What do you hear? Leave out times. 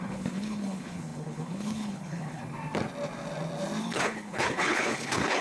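Race car engine heard from inside the cabin, its pitch rising and falling with the revs.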